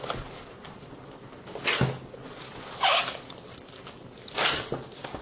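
Packaging of a CD box set handled by hand: several short rustling scrapes of cardboard and plastic, a second or so apart.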